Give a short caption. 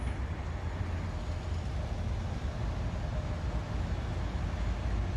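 Steady low rumble as an EP1M AC electric locomotive approaches with a passenger train.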